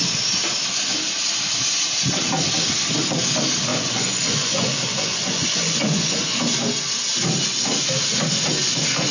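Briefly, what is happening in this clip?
Steam locomotive Santa Fe 3751, a 4-8-4 Northern, hissing steam steadily.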